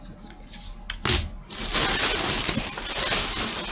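Packaging being handled: a single sharp click about a second in, then steady rustling.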